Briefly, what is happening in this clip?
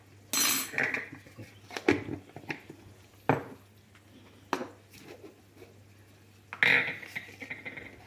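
A metal spoon clinking and tapping against an enamel pot and cups while salt and ground paprika are spooned out, with containers being handled.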